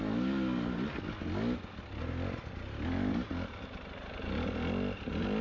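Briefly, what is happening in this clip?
Husqvarna TX300 two-stroke enduro motorcycle engine revving in short, repeated throttle blips, its pitch rising and falling again and again under load on a steep rocky climb.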